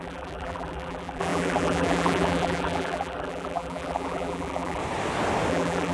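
Ocean surf breaking and washing up the beach, with wind rumbling on the microphone. The surf gets abruptly louder just under one and a half seconds in and swells again near the end.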